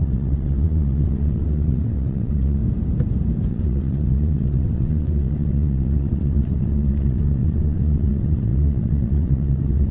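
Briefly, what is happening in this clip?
Steady low rumble inside the cabin of an Airbus A330-300 with Rolls-Royce Trent 700 engines, in flight on the approach.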